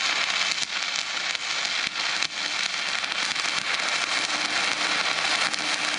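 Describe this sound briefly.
Stick (manual arc) welding.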